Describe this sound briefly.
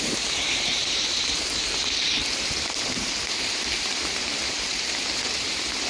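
Heavy rain falling steadily, with scattered sharp ticks of single drops landing close by.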